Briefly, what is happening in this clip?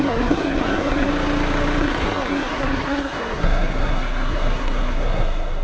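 Forklift engine running steadily.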